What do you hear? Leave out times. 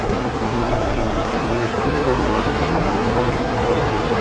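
Steady mechanical hum over a background of noise.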